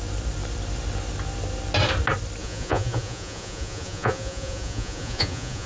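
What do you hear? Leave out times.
Irregular clinks and knocks of drinking cups and dishes set down on wooden tables, a dozen or so scattered through, over a steady low hum.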